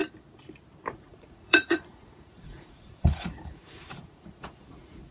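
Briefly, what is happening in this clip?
A handful of faint, scattered clicks and taps.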